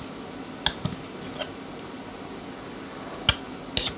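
Handling noise from a vinyl Funko Pop figure and its clear plastic display stand being turned and set down on a desk: about five small sharp clicks and taps, the loudest about three and a half seconds in, over a faint steady hum.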